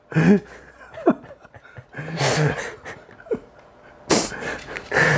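Two men laughing in breathy, irregular bursts, the loudest stretch starting about four seconds in.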